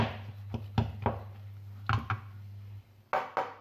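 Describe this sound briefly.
Wooden spatula stirring, pressing and scraping thick mung bean filling in a nonstick frying pan.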